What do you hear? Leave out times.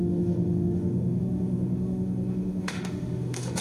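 A low, sustained droning chord from the film score that swells in and holds steady, gong-like.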